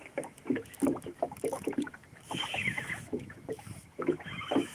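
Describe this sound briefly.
Water slapping against a small boat's hull in short irregular knocks.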